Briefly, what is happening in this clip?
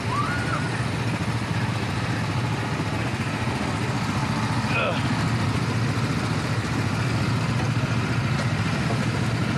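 Go-kart engines idling steadily in the pit lane, a continuous low drone.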